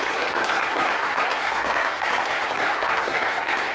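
Audience applauding: dense, steady clapping from many hands, thinning slightly near the end.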